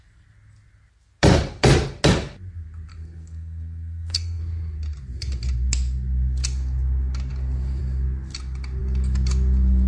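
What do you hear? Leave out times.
Metal clinks and knocks of slip-joint pliers working a copper sheet petal against the workbench.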